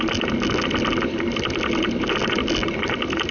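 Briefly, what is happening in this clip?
Mountain bike rattling and clattering over a rough, leaf-covered trail, heard through a handlebar-mounted camera, so the rattle comes up through the bars. A fast, continuous rattle with frequent sharp knocks.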